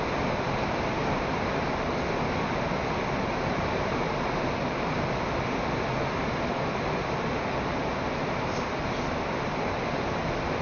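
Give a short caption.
Steady heavy rain, a loud even rushing hiss with no let-up.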